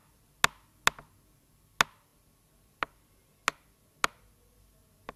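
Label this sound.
clicks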